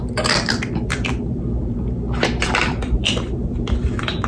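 Light irregular clicks and taps, with a sharp click at the start and small clusters after it, from handling small plastic makeup containers.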